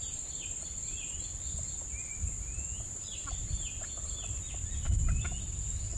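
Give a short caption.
Red junglefowl hens clucking in short bursts throughout, over a steady high-pitched insect drone and scattered high chirps.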